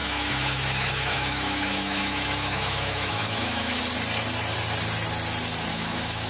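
Strained tamarind pulp poured into hot oil with cumin seeds and ginger in a nonstick pan, setting off a steady, hissing sizzle that eases a little near the end.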